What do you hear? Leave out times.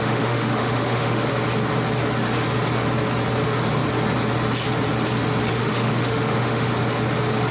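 Steady mechanical hum of a running fan, with a low drone and an even whoosh that stay unchanged.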